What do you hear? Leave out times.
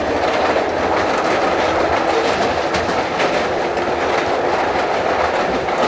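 Pacific Electric interurban car's air whistle sounded in six blasts over the steady rumble of the car running on the rails. The first blast is short and the rest are long, in two groups of three, as the car whistles for a grade crossing.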